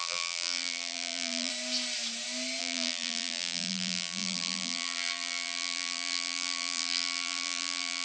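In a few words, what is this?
rotary tool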